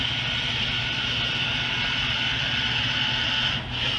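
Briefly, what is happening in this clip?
Cordless caulking gun's motor running steadily as it drives a bead of urethane windshield adhesive.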